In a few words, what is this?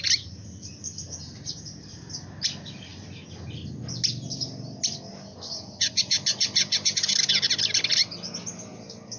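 indigobird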